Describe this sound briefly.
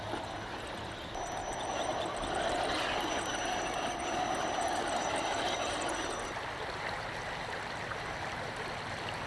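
Shallow river water rushing and splashing around an Axial SCX-10 Honcho RC crawler as its small electric motor drives it through the stream.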